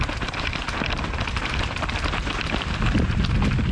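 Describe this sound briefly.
Steel hardtail mountain bike riding down a rocky, leaf-covered trail: tyres crunching over stones and dry leaves and the bike rattling with many small rapid knocks, under a steady low rumble of wind on the microphone.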